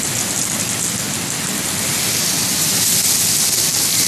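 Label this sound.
hose spray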